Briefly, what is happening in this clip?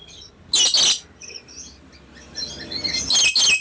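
Black lory calling.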